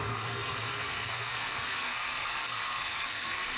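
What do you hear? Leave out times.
Steam locomotive moving slowly with its cylinder drain cocks open, a loud steady hiss of escaping steam over a low rumble.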